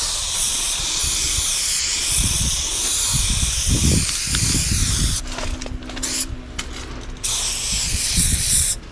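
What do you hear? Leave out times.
Aerosol spray-paint can hissing in long bursts with short breaks between them, as yellow paint is laid onto a freight car.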